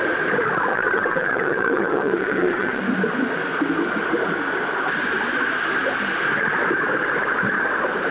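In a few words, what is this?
bubbles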